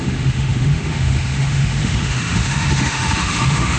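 Steady low hum of an engine idling, holding one even pitch.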